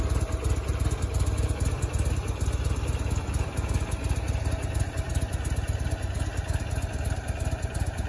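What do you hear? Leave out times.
Buell Firebolt XB12R's 1203 cc air-cooled 45-degree V-twin idling steadily.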